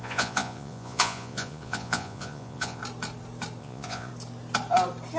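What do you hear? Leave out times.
Blue plastic slotted spatula tapping and scraping in a nonstick frying pan while scrambling eggs, in short irregular clacks.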